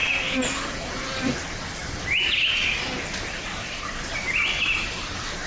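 Three short animal calls repeated about every two seconds, each a high note that steps upward, over a faint hiss, with one small click near the start.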